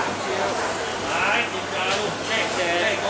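Voices in a busy market hall, several people talking at once, over a steady low hum.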